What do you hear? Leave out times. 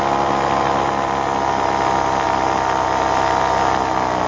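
Paramotor engine and propeller running steadily in flight.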